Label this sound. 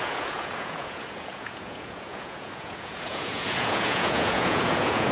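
ocean waves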